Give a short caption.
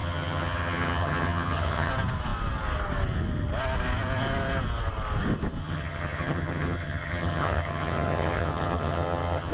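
KTM 125 SX single-cylinder two-stroke engine revving hard under load. Its pitch climbs, cuts back and climbs again, over and over, as the rider works through the gears and throttle.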